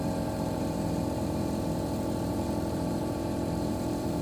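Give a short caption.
Engine of a truck-mounted boom lift running steadily, a constant hum with several pitched tones, driving the boom as the bucket is repositioned.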